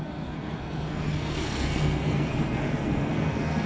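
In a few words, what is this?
truck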